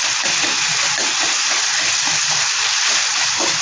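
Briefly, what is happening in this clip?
Potatoes and tomatoes sizzling steadily in oil in a metal kadai, while a metal spatula stirs and mashes the tomatoes.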